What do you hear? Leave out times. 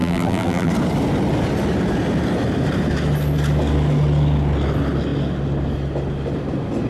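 A diesel-hauled passenger express passes close by on the adjacent track.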